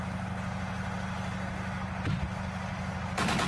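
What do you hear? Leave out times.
Small-arms fire: short bursts of automatic rifle or machine-gun fire.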